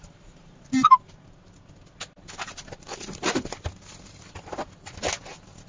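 Cling film drawn off its roll and stretched over a steel bowl of marinated chicken, giving a run of irregular crinkling and rustling from about two seconds in, with a sharp click near the end. A brief loud squeak comes a little before a second in.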